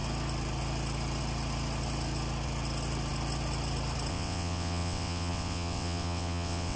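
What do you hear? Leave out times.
Pressure washer running steadily while its wand sprays a water jet onto vinyl siding.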